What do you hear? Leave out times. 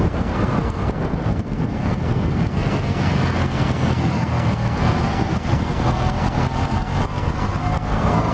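Stock 2003 Suzuki SV650S's 645 cc V-twin engine under hard riding, rising in pitch several times as it accelerates out of corners, heard from inside the rider's helmet.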